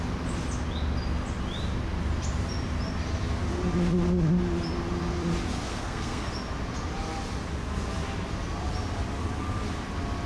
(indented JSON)
{
  "title": "leipzig lindenau, privater see zwischen friesenstraße und wasserstraße",
  "date": "2011-09-01 12:46:00",
  "description": "see auf öffentlich begehbarem privatgrundstück zwischen friesen- und wasserstraße hinter der sportanlage, direkt an der kulturwerkstatt. eicheln fallen ins wasser, schritte, vogelstimmen, sogar eine hummel kurz am mikrophon, im hintergrund eine motorsäge und autos. und zwei nieser...",
  "latitude": "51.34",
  "longitude": "12.33",
  "altitude": "106",
  "timezone": "Europe/Berlin"
}